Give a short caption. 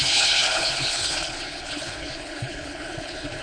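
Ocean surf whitewater rushing and fizzing around a camera in a waterproof case.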